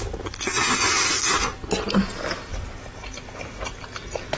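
A mouthful of spaghetti slurped in for about a second, then faint closed-mouth chewing with small clicks.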